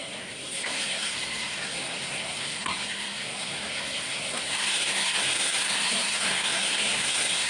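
Eggplant and potato pieces sizzling in hot oil in an uncovered wok, the hiss growing and loudest from about four and a half seconds in, with a single light knock about two and a half seconds in.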